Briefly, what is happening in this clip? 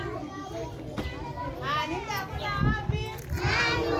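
A crowd of young children's voices chattering and calling out together, many high voices overlapping.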